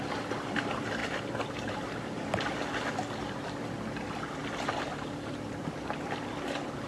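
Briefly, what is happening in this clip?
Small waves lapping at the lake's edge in soft, irregular splashes, over a faint steady low hum.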